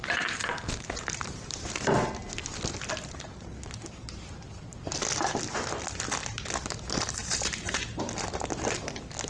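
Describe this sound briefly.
Plastic packaging crinkling and rustling as wooden chair legs are unwrapped.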